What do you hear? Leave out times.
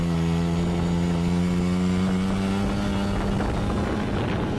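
Motorcycle engine running while being ridden, heard from the rider's seat.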